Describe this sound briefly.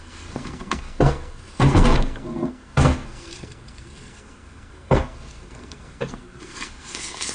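Handling noise close to a motorcycle-mounted action camera: scattered knocks and thumps with rubbing.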